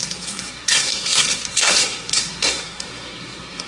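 A foil trading-card pack wrapper being torn open and crinkled by hand: a handful of short, sharp crackles, bunched from about one to three seconds in, with quieter handling after.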